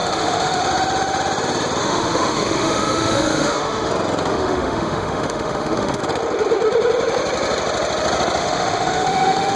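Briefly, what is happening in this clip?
Riding lawn mower engine running under way, its pitch rising and falling. The drive gears are misaligned, by the owner's account.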